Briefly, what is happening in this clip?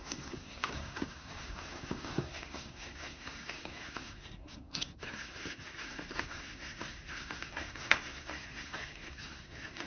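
Diamond painting canvas rustling and crackling faintly as it is handled and rolled around its tubes.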